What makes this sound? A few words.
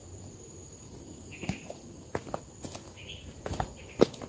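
footsteps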